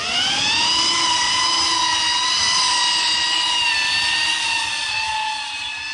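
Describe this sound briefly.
Electric motors and propellers of a DIY VTOL RC plane in flight: a high whine with many overtones that rises and falls with the throttle.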